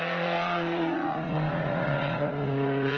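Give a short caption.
Slalom race cars' engines revving hard and dropping again and again as they brake and accelerate through cone chicanes.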